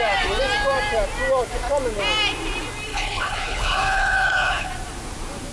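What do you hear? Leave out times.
Distant high-pitched voices of softball players shouting and calling out in drawn-out cries across the field.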